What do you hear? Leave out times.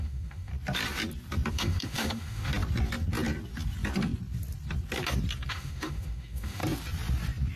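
Scissors cutting through a clear plastic bottle: irregular sharp snips and crackles of the plastic, over a steady low rumble.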